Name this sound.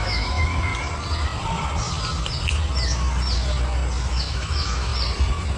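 bird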